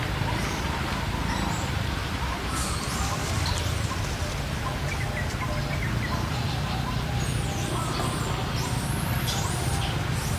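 Scattered short, high-pitched chirps and squeaks over a steady low rumble.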